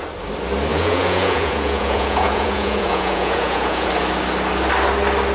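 1973 VW Bay Window camper's air-cooled flat-four engine running steadily at low speed as the van creeps forward. It picks up slightly about a second in.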